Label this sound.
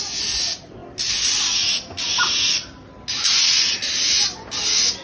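bird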